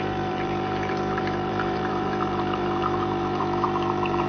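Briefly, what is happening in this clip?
Philips Saeco Xsmall espresso machine brewing: its water pump hums steadily while coffee runs in two streams into a glass cup.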